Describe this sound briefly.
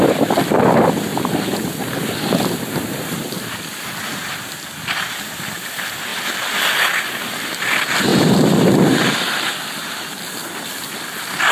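Wind buffeting the microphone during a downhill ski run, over the steady hiss and scrape of skis sliding on packed snow.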